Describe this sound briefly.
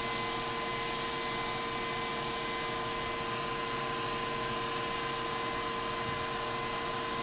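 Lego model steam engine running steadily, a continuous whirring whine from its drive and moving plastic parts.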